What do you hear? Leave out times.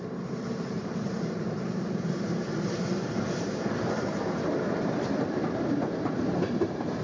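Locomotive-hauled passenger train passing close, its wheels running on the rails.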